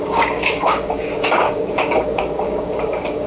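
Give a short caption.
Scattered light clicks and clatter of a ring of measuring spoons and a small bottle being picked up and handled on the counter.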